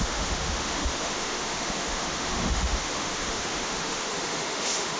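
Shallow river current rushing steadily as a constant hiss, with a few dull low thumps near the start and again about two and a half to three seconds in.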